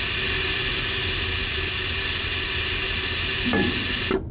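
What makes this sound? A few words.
air suspension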